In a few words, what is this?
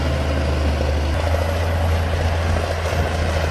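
bulldozer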